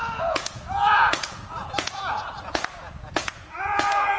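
Paintball marker fired about six times at a steady pace, each shot a sharp crack, with people crying out between the shots as they are hit.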